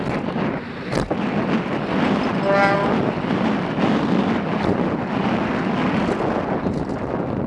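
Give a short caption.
Helmet-camera sound of a downhill mountain bike ridden fast over a dry, loose dirt trail: steady wind rush on the microphone with tyres scrubbing over the dirt and the bike clattering over bumps throughout.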